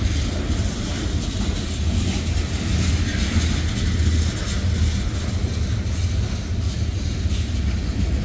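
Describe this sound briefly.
Freight train cars, mostly covered hoppers, rolling steadily past close by: a continuous low rumble of steel wheels on rail with clattering wheel sets.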